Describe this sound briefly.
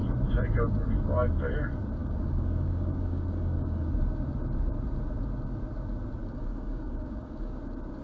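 BMW M240i's turbocharged inline-six heard from inside the cabin while driving the course.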